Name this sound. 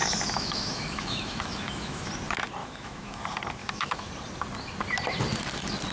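birds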